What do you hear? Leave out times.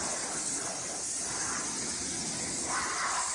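High-pressure water jet from a Kärcher HD 6/15-4 Classic pressure washer lance hissing steadily as it sprays a car's body.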